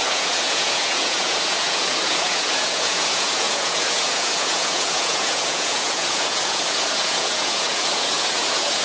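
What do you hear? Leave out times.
Water rushing steadily as a waterfall and a stream cascade over rocks.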